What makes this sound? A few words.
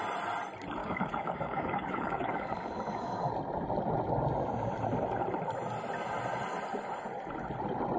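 scuba bubbles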